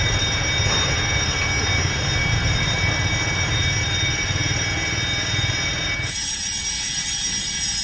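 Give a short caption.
Low, steady rumble of a train, with several steady high tones held above it.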